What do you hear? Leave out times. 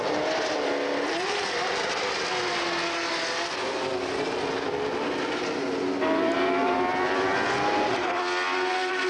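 A Jordan 191 Formula One car's Cosworth V8 running and revving, its note rising and falling.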